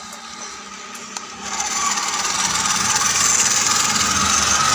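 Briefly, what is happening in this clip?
Small electric motor and gearbox of a homemade RC truck whirring as it crawls over a dirt mound.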